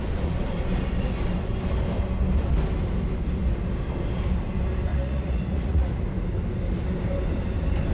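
Autorack freight cars rolling past close by: a steady, loud rumble of steel wheels on rail, with a few sharper clacks as the wheels cross the rail joints.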